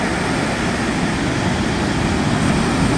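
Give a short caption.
Sea surf breaking and washing up a sandy beach: a steady low rushing of waves that slowly swells and eases.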